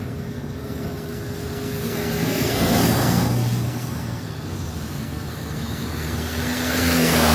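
Two cars passing along the street one after the other, each rising and then fading: the first is loudest about two and a half seconds in, the second near the end. Both pass over a steady background hum of traffic.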